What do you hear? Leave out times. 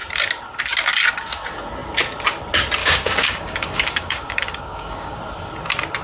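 Small clicks and knocks of die-cast toy cars and their plastic parts being handled.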